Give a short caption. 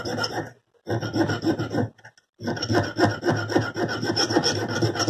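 A small hand file rasps in quick short strokes across a tiny brass knife casing made from a bullet shell, held in a vise, taking the top of the casing down.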